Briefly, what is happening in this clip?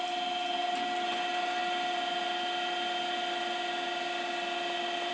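Steady hum of a welding fume extractor's blower running.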